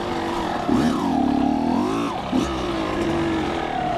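Kawasaki KX100's two-stroke single-cylinder engine revving up and down at low speed on the throttle. Its pitch rises about a second in and falls back a little after two seconds, then settles to a steadier note.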